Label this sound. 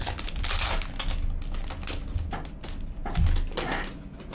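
card pack wrapper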